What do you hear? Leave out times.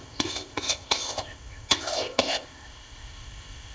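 A metal spatula scrapes and clanks against a steel wok during stir-frying, in quick irregular strokes, over a light frying sizzle.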